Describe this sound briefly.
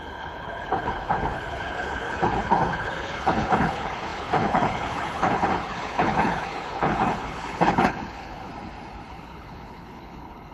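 Los Angeles Metro P3010 light rail train pulling out of the station.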